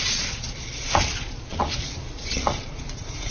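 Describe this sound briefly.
Gloved hand squeezing and mixing sliced onion, chopped green chilli and salt on a plate: faint, uneven wet rustling and squishing, with a few light clicks against the plate.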